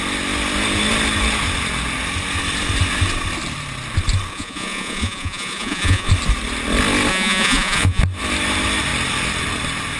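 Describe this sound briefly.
Enduro dirt bike's engine, heard from a camera on the bike, revving up and down as it rides a dirt track.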